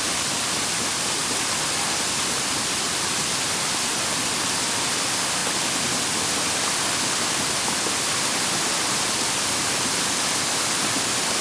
Campus Martius, Detroit, MI, USA - Campus Martius Fountain (Downtown Detroit)
From the center of downtown Detroit comes a recording of the large Campus Martius "Woodward Fountain". I recorded this on a muggy late June evening in 2014 on a Tascam DR-07. You can hear variations in how the water is being shot into the air and falling back and then over the edge, as well as some nice urban ambiance.